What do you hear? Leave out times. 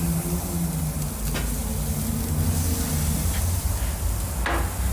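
Chicken burgers and oiled onion sizzling on a hot cast-iron grill grate, with a metal spatula clicking and scraping against the grate and baking stone.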